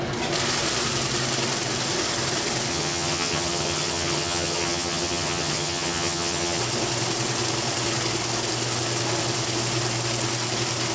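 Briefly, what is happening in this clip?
Whirlpool-built direct drive top-load washer in its final rinse spin: the motor and drive hum steadily as the basket spins.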